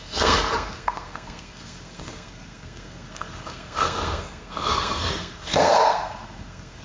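Utility knife blade drawn along the paper face of a drywall sheet, scoring it in about five short scraping strokes; the stroke about five and a half seconds in is the loudest.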